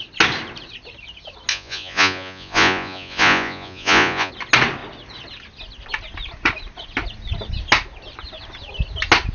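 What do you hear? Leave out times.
Hand-tool blows on wood.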